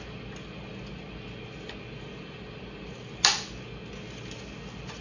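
A single sharp knock about three seconds in, a utensil striking the slow cooker's crock while lasagna filling is spooned in, with a couple of faint ticks, over a steady low hum.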